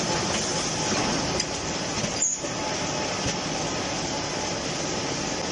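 Facial tissue bundling packing machine running, a steady mechanical clatter and hum with a few clicks.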